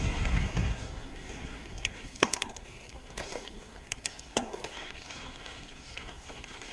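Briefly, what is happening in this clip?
Mountain bike on a dirt singletrack: a continuous rumble of tyres and riding noise with rattles and knocks.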